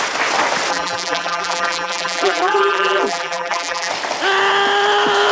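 A crowd of students clapping steadily, with two high-pitched, drawn-out fighting cries from a man: a shorter rising one about two seconds in and a longer, level, held one near the end.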